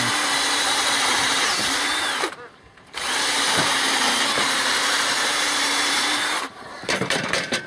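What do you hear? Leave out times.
Electric drill drilling holes in wheelbarrow handles.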